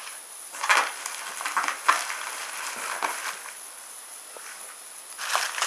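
Plastic bubble wrap crinkling and rustling in several short bursts as it is handled and pulled back from a packed box.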